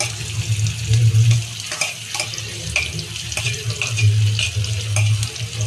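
Sliced onions going into hot oil with garlic and green chillies, sizzling, while a metal spoon scrapes and clinks against a steel plate in a run of sharp clicks. A low hum runs underneath.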